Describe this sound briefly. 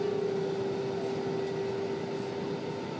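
Airbus A320-family jet engines at takeoff thrust, heard from the cabin during the takeoff roll.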